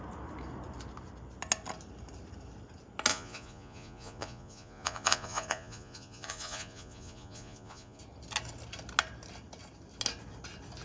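Steel bolts clinking against the Ford 8.8 axle's differential cover as they are threaded back into it by hand. The light metallic clinks come scattered and irregular, and a few ring briefly.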